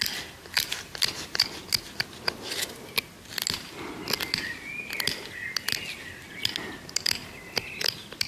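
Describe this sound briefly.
Flint being worked with knapping tools.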